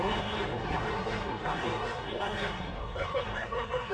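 A loud tune of short stepping notes played from a passing tractor in the procession, over the steady low running of tractor engines.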